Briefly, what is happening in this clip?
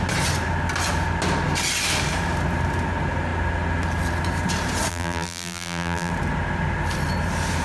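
Cremated bone fragments being crushed and ground with a wooden pole inside an urn, an irregular crunching and grinding, mixed with a metal scraper rasping bone pieces across a steel tray.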